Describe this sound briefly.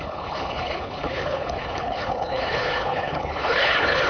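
Electric motors and gear drivetrains of RC scale crawlers whining steadily as they drive over grass and rock.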